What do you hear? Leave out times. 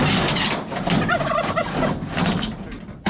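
Hammer driving a chisel against the nail heads of rusty corrugated steel siding, in quick runs of sharp metallic taps with short pauses between, to knock the nails off and free the panels.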